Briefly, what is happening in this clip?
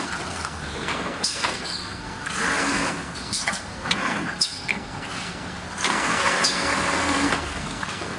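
Automatic protective-film laminating machine running on long profiles: a steady mechanical running noise.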